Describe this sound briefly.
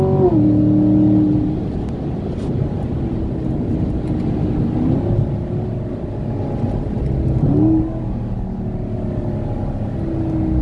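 Chevrolet Corvette C7's 6.2-litre V8 accelerating hard, heard from inside the cabin. Its pitch climbs steadily through each gear and drops sharply at each upshift of the eight-speed automatic, several times over, with road and wind noise underneath.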